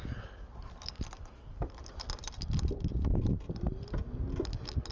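E100 Eagle electric scooter being ridden over a rough road surface: wind on the microphone with a jangling rattle of loose parts and many clicks and knocks, which get busier and louder about two and a half seconds in.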